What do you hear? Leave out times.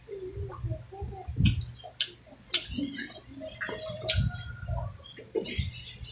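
Close-miked mouth sounds of eating soft, sticky braised pork leg and rice: chewing and lip smacking.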